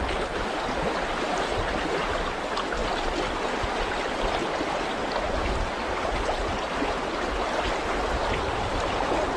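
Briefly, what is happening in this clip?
Steady rush of shallow creek water running over a riffle.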